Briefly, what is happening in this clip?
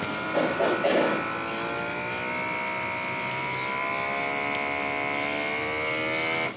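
Small air pump of an Omron blood pressure monitor buzzing steadily as it inflates the cuff pinned under a motorcycle tyre.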